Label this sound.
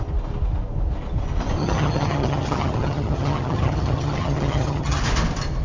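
mechanical ambience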